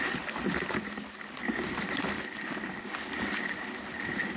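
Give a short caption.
Bicycle ridden along a leaf-covered forest path: tyres rolling over leaves and twigs, with frequent clicks and rattles from bumps and a faint steady high whine.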